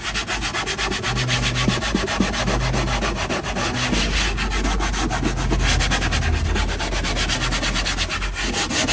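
Hand sanding of a viola's bare wooden body with fine P800 abrasive paper: rapid, steady back-and-forth rubbing strokes, the final smoothing of the white wood before varnishing.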